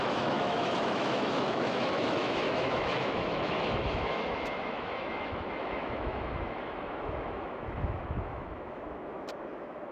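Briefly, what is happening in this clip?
Jet airliner flying past at low altitude.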